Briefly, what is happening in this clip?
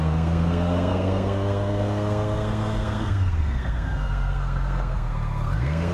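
Triumph Street Triple's three-cylinder engine revving up and dropping back again and again as the bike is ridden and shifted, with quick sharp dips and rises in pitch at several gear changes.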